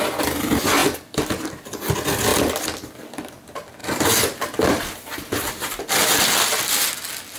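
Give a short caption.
Packing tape torn and peeled off a cardboard shipping box.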